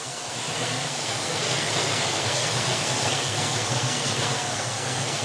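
Steady city street noise: a broad hiss with a low rumble underneath that builds about half a second in and then holds.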